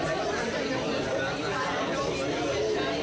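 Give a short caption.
Crowd chatter: many people talking at once in a steady babble of overlapping conversations.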